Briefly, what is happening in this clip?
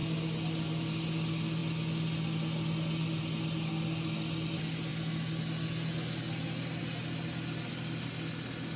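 Large diamond-segment circular saw cutting a stone block under a cooling water spray: a steady motor hum with an even hiss of spraying water and cutting.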